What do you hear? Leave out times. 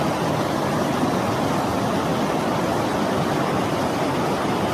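Floodwater rushing in a torrent, a loud steady rush. The first part is a deep, heavy rush of water pouring over a wall.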